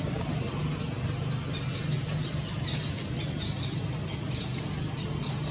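Steady low mechanical hum, like an engine running, with faint short high chirps scattered through it.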